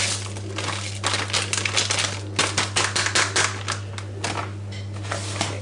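Coarse sea salt poured from a plastic bag into a plastic measuring jug: a rush of pouring grains at the start, then the plastic bag crinkling and scattered ticks of grains as the rest is shaken out.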